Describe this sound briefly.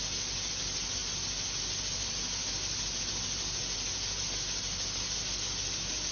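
1978 Gleaner F2 combine running steadily while unloading soybeans through its auger: a constant low engine drone under an even mechanical hiss.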